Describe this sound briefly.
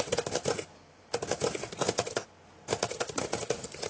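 Typing on a computer keyboard.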